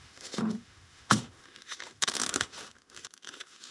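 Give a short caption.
Plastic packaging crinkling and rustling, with irregular knocks and scrapes as food packs, jars and cooking gear are handled in and out of hard plastic storage totes.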